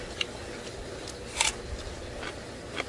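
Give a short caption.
Chewing and crunching on a raw green onion stalk.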